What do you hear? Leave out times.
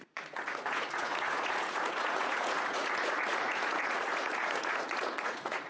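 Audience applauding.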